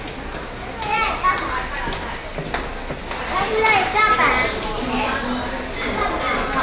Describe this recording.
Rainy Day, Went out from the hospital after hospital building to another building, Zoom H4n+ Soundman OKM II